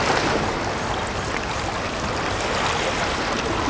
Beach, Sound of the waves
Zoom H4n+Rode NT4